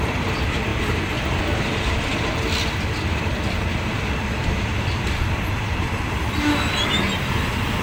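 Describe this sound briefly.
Train on the move in a station yard: a steady rumble and hiss, with a few scattered clicks from the wheels and track.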